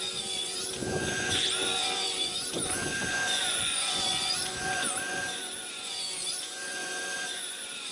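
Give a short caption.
A cordless circular saw cuts a row of closely spaced kerfs across a wooden timber beam to clear out a notch for a loft joist.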